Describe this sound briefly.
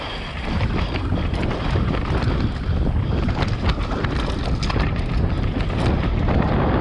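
Wind buffeting the microphone of a camera on a mountain bike descending a dirt trail, with a steady low rumble and frequent clicks and knocks of the bike rattling over the rough ground.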